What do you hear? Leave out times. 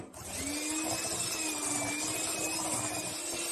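Handheld electric mixer beating cooked potatoes into mashed potatoes in a stainless steel bowl, its hum wavering in pitch as it works.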